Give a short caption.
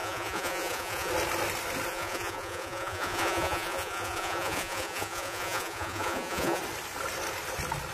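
Electric sheep-shearing handpiece running steadily as it cuts through the fleece, a constant motor hum with a hiss over it.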